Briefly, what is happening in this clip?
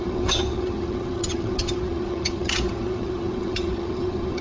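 Knife blade scraping and tapping against a metal garlic press while crushed garlic is cleaned out of it.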